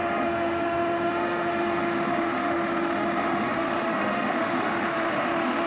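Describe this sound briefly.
Shantui motor grader's diesel engine running at a steady speed close by as it grades a dirt road, a loud drone holding one pitch.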